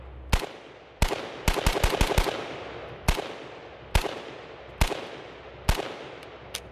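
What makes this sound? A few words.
gunshot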